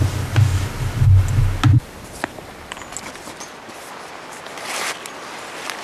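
A low, pulsing rumble with a few rustles and clicks that cuts off suddenly about two seconds in. It gives way to a quiet outdoor background with a few faint ticks.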